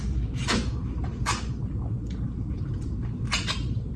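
Wet biting and slurping of juicy pomelo flesh: several short, sudden mouth sounds, a second or so apart, with two close together near the end.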